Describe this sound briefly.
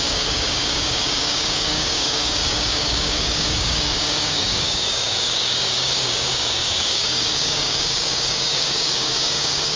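Small camera drone's electric motors and propellers whining steadily, loud and close, as picked up by the drone's own microphone.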